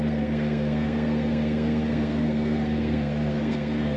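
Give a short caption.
Side-by-side utility vehicle's engine running steadily under way.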